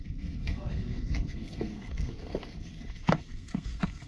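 Low voices talking, with scattered knocks and a sharp knock about three seconds in, over a steady low rumbling noise.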